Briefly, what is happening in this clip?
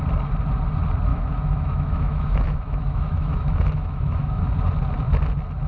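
Wind rushing over the microphone of a bike-mounted action camera on a fast road-bike descent, a steady heavy rumble with tyre noise on the pavement.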